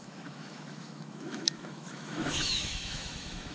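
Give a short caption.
A cast with a KastKing Speed Demon Pro baitcasting reel.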